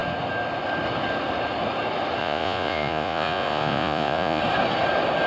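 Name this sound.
freight train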